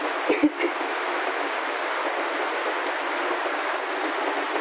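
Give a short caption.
Rain falling steadily, a loud even hiss with no let-up.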